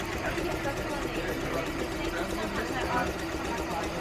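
Tajima multi-needle embroidery machine running at about 470 rpm as it stitches a design onto a cap, a steady mechanical running sound, with faint voices in the background.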